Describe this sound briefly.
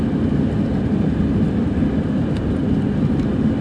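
Airbus A320's twin turbofan engines at takeoff thrust, heard from inside the cabin over the wing.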